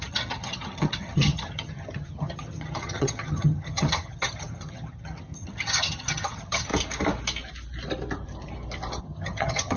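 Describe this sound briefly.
Large dog eating dry kibble from a plastic slow-feeder bowl: irregular crunching and chomping, with clicks and knocks of teeth and kibble against the bowl.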